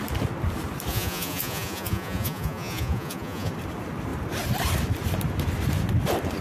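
Short rasping scrapes at an uneven pace, a few stronger strokes in the second half.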